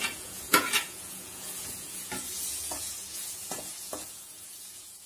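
Chopped onion, tomato and green chilli sizzling faintly in oil in a metal kadai while a spoon stirs them. A few sharp clicks of the spoon against the pan stand out over the soft frying hiss.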